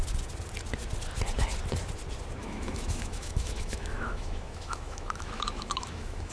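Close-miked ASMR mouth sounds: scattered wet clicks and smacks from lips and tongue, as in pretend biting or nibbling.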